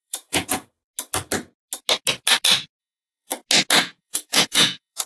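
Small magnetic balls snapping and clicking together as blocks of balls are set onto a ball structure: a quick series of sharp clicks, several a second in clusters of two to four, with a short pause about three seconds in.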